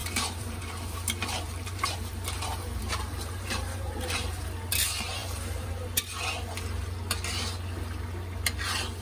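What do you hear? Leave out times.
Long-handled spatula stirring a thick halwa mixture in a black wok, scraping against the pan in irregular strokes while the mixture sizzles as it fries in fat. A steady low hum runs underneath.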